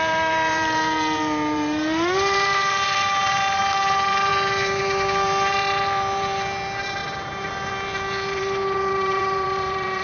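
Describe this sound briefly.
Radio-controlled model airplane's motor and propeller droning overhead at a steady pitch.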